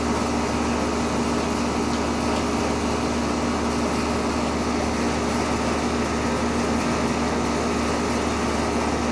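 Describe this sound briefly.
A steady machine hum with several held tones over an even hiss, not changing at all.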